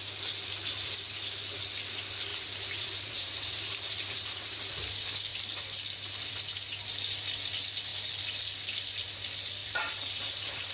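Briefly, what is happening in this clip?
Breaded pork chops sizzling steadily in hot oil in a frying pan, an even high hiss with a steady low hum underneath.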